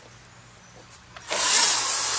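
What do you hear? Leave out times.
Duratrax Evader RC truck's electric motor whining, its pitch rising and falling as the truck spins donuts through standing water.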